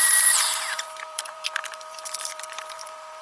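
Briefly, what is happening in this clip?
Vacuum cleaner switched on briefly at the hose nozzle.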